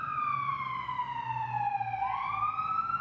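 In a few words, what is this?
fire truck siren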